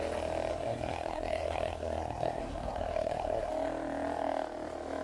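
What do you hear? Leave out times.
Handheld percussion massage gun running, its motor giving a steady, even hum as its head is worked over a person's hand and arm.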